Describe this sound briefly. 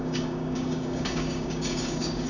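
Forks clinking and scraping against plates during a meal, in scattered light taps, over a steady low hum.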